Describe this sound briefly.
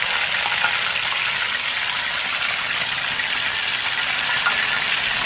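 Crab pieces coated in potato starch deep-frying in a wok of hot oil: a steady sizzle.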